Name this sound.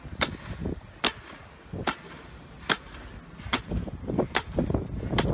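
marching boots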